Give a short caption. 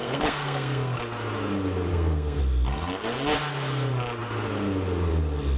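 Mercedes W204 C180 Coupe's four-cylinder engine free-revving at standstill through an Armytrix valvetronic exhaust: a series of short throttle blips.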